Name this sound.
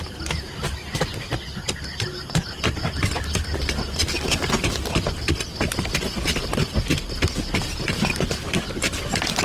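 hoe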